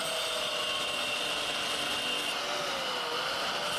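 Hercules angle grinder running and cutting through the metal shaft of an air-conditioner condenser fan motor to trim it to length. Its whine sags in pitch about three seconds in as the disc bites, and a high grinding hiss comes in twice, while the disc is in the cut.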